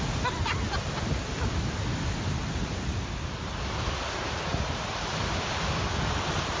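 Heavy storm surf breaking and churning against a rocky shore, with strong wind buffeting the microphone in a steady low rumble.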